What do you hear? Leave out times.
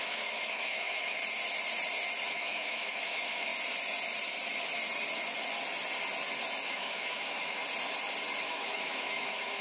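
Sawmill band saw running, a loud, steady hiss that holds without a break.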